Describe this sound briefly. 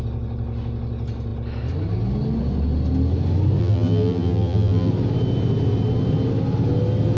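2003 New Flyer D40LF diesel bus engine idling from inside the cabin.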